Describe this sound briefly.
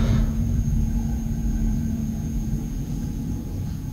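Steady low hum in a KONE EcoDisc traction lift car.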